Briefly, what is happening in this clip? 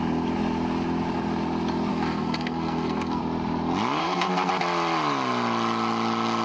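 Portable fire pump's petrol engine in a firefighting-sport fire attack.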